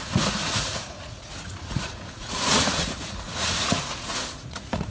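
Rustling of a plastic shopping bag and handling noises as rubber rain boots are taken out and picked up, in a few bursts with some light knocks.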